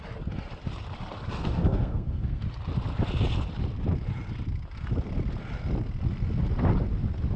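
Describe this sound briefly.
Wind buffeting an action camera's microphone while a mountain bike rides down a gravel track, with a steady rumble and frequent short rattles and crunches from the tyres and bike over the stones.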